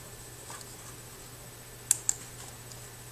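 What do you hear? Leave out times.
A few light clicks at a computer over a low steady hum and quiet room tone.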